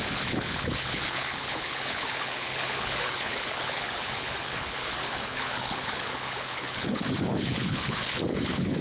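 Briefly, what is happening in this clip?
Wind buffeting the microphone over water rushing and splashing past the hulls of a small sailing catamaran under way.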